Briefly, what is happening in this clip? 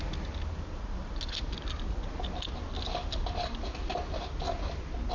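Lock picks working inside a Dangerfield four-lever padlock: irregular small metallic clicks and scrapes.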